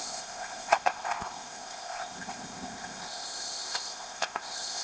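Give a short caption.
Scuba diver breathing through a regulator underwater: a hiss on each inhale and a low rush of bubbles on each exhale, about three breaths.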